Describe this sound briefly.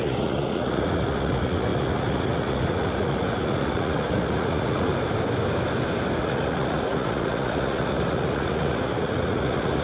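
Gas torch flame running with a steady, unbroken rush, heating the connectors on copper pipe so they can be sweat-soldered.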